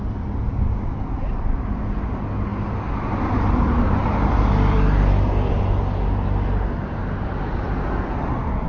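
Street traffic noise with one road vehicle passing: its sound swells from about three seconds in, is loudest around the middle, and fades away a couple of seconds later.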